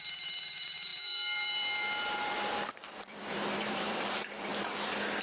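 Wind-up mechanical alarm bell ringing: a metallic ring with several overtones that fades out over the first couple of seconds. From about three seconds in, the bell is running under water and makes a rough, rattling buzz with a low hum and churning water.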